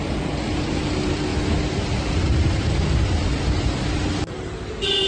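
Low rumble of vehicle traffic, swelling about two seconds in and cutting off abruptly about four seconds in.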